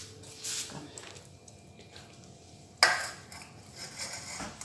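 Light clinks of dishes, then one sharp metallic clank a little past two and a half seconds in, ringing briefly: a stainless-steel dog food bowl set down on a tiled floor.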